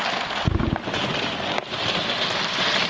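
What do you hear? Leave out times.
A big kitchen knife cutting through a mango onto a wooden chopping board.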